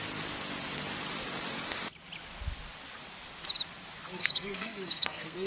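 Insects chirping in a steady, regular pulse of high chirps, about two and a half a second, with a second insect's doubled chirp joining about halfway through.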